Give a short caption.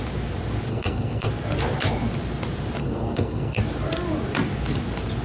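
Topps Chrome trading cards being flicked through by hand.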